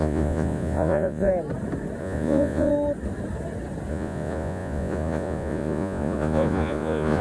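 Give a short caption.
Miniature railway train running along its track, a steady rumble of open carriages rolling over the rails.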